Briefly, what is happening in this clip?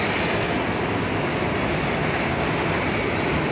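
Steady rushing background noise with no clear tone or rhythm.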